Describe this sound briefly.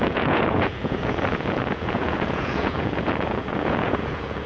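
Motorcycle engine running under way, with wind buffeting the microphone in repeated loud gusts over the engine.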